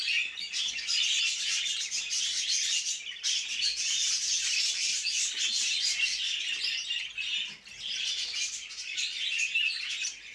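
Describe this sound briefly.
A flock of budgerigars chattering and warbling together in dense, continuous twittering, the breeding-season chatter that budgie keepers play to bring birds into breeding condition.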